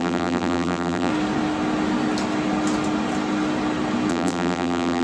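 HYSapientia 24-litre air fryer oven's fan running on after its preheat cycle has ended: a steady hum with a few faint ticks.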